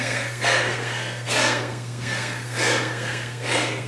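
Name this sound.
breathing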